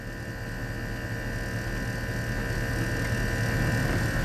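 Off-road vehicle's engine idling, heard from inside the cab as a steady low hum with a steady whine above it, growing slowly louder over the first few seconds.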